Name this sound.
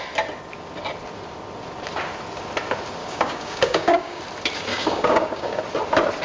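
knocking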